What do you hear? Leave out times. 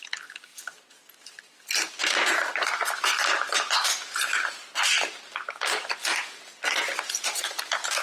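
A sheet of origami paper being handled and folded: crinkling, rustling and crisp creasing.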